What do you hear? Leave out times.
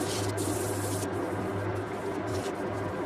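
Wood lathe running with sandpaper held against the spinning wooden bowl: a steady motor hum under a scratchy sanding hiss.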